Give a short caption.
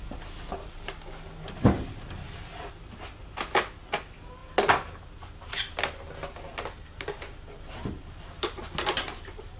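Handling noises at a shop counter: scattered short clicks, knocks and rustles of things being picked up, set down and wrapped.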